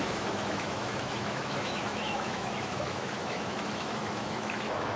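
Steady rushing background noise, like running water, with a faint low hum underneath.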